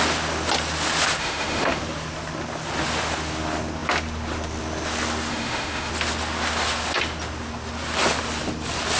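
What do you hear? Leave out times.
Scattered sharp clicks and knocks, about eight of them spread irregularly, from the parts of a folding truck-camper tent room being handled, over a steady low hum.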